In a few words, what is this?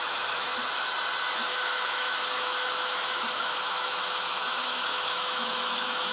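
CNC router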